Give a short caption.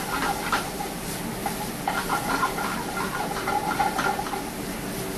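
Stainless steel sauté pan shaken and worked on a gas burner.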